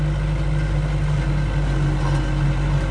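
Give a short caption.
New Holland tractor's diesel engine running steadily as it drives along a vineyard row, working a flail mulcher that shreds the pruning cuttings.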